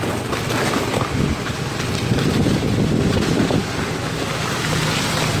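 Wind buffeting the microphone of a phone on a moving Honda Activa 4G scooter, with the scooter's engine and road noise running underneath and a few light knocks.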